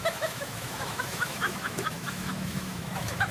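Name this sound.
water splash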